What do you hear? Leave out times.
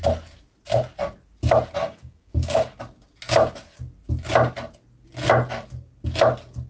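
Kitchen knife slicing cabbage on a wooden cutting board.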